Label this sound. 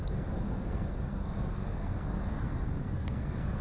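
race car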